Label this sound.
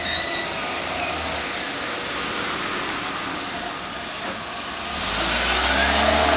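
train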